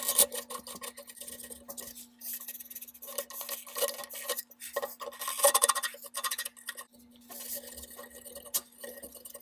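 Hands rubbing and scraping over a 3D printer's bed and its textured build sheet, in several short scratchy bursts with small clicks, over a faint steady hum.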